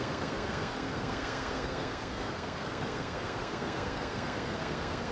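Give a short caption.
Steady wind rush over the microphone of a wing-mounted camera on a Bixler 2 foam RC plane in flight.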